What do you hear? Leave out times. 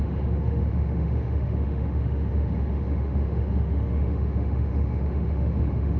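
Caterpillar C13 ACERT inline-six diesel of a 2009 NABI 40-SFW transit bus running at a steady, even note, heard from inside the bus.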